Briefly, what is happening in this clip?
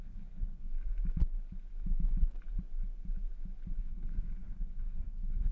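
Bicycle rolling fast over a rough gravel and stone track: a steady low rumble from the tyres and frame, broken by frequent irregular knocks and rattles as it jolts over stones.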